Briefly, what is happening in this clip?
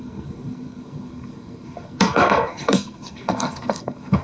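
Hard plastic and metal clicks and knocks from handling a laptop and its SSD drive caddy.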